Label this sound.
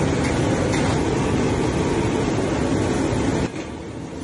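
gas burner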